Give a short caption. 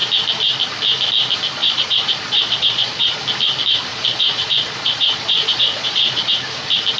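Frog chorus at night.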